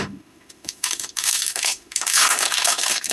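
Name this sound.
foil wrapper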